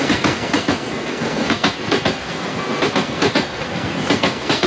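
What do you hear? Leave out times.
A JR suburban electric train in green-and-orange Shonan livery running past along the platform track and on away.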